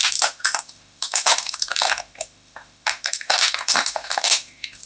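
Plastic fruit-snack wrapper crinkling as a Java macaque bites at it and picks at it with his fingers, in short irregular crackles with brief pauses.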